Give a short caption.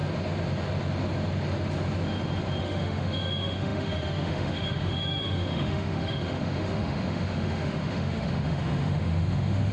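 Mercedes-Benz O405G articulated bus heard from inside the cabin: the diesel engine drones steadily.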